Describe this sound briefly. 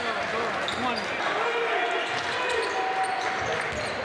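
Crowd chatter in a gymnasium with a basketball bouncing on the hardwood court during play, echoing in the hall.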